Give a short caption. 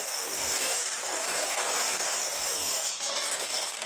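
Plastic dominoes toppling in a chain reaction: a dense, unbroken clatter of many pieces falling.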